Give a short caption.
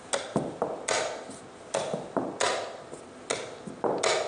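Wooden chess pieces clacking onto the board and the chess clock being pressed, move after move, in a fast blitz game.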